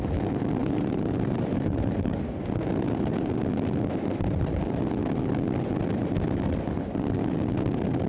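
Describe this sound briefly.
Daytime fireworks barrage fired from barges on the bay.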